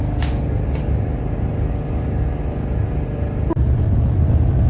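A steady low hum with a few light clicks. The hum gets louder about three-quarters of the way in, and a sharp clink comes near the end.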